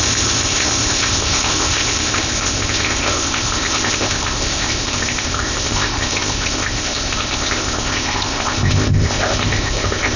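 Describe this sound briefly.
Gravy simmering in a steel kadhai over a gas flame: a quiet, steady bubbling hiss. A few soft plops and knocks come as lumps of gram-flour pakora batter are dropped into it by hand.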